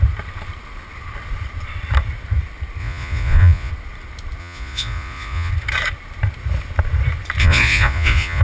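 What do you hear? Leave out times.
Irregular knocks and scrapes from a tree climber's spikes, rope and gear against a poplar trunk, over a low wind rumble on the microphone.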